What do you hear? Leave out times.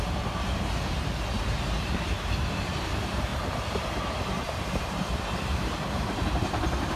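Freight train of auto rack cars rolling past, with a steady rumble and wheel noise on the rails.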